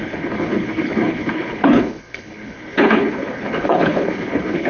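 A plastic toy doll carriage knocking and rattling as a toddler pushes it across the floor. About two seconds in there is one sharp, loud knock, then the sound breaks off for about a second before the clattering resumes.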